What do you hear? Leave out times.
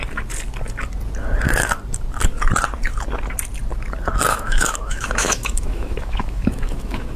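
Cooked hairy crab (Chinese mitten crab) shell and legs cracking and crunching as they are bitten and pulled apart, with chewing. Irregular sharp snaps run throughout.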